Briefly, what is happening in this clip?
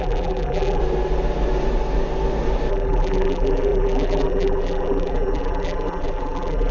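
Tümosan 6065 tractor's diesel engine running steadily under way, heard from inside the cab.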